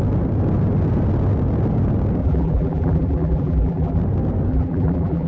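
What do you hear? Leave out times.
Yamaha MT-07's 689 cc parallel-twin engine running loud and close at a steady engine speed while the bike cruises, with no revving up or down.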